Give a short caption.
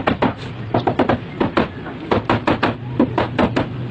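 Rubber mallet knocking wooden chair parts together at the joints.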